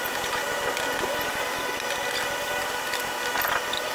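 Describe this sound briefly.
Laser-cut plywood parts of a toy plane being pushed and fitted together by hand.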